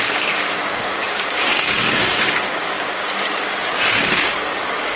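Electric sewing machine stitching in two short runs, about two seconds in and again about four seconds in, the stitching along a lace seam.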